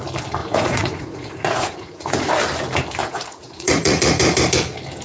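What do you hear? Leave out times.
Metal spoon stirring and knocking against a stainless steel pot of stew.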